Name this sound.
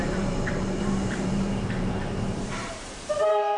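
train whistle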